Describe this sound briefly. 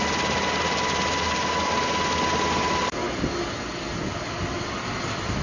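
Loud, steady helicopter cabin noise: rotor and engine rush with a high, steady whine.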